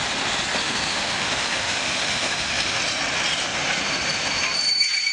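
Open-top freight wagons rolling past close by, a steady rush of wheel and rail noise. Near the end the low rumble drops away and a high, thin wheel squeal stands out.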